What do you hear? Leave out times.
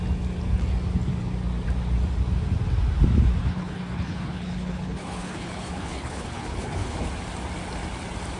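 Floodwater of a swollen creek rushing steadily.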